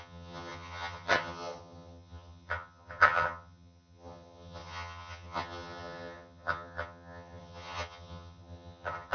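Small metal guitar tuners clicking and tapping as they are handled and set into the tuner holes of a wooden headstock. The light clicks come scattered, with a few louder taps about two and a half seconds in and again near the end, over a steady low hum.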